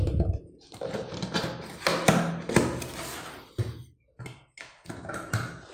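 A cardboard box being handled and opened by hand: a low thump at the start, then irregular scraping, rustling and light taps as the box is turned and its flaps are pulled open.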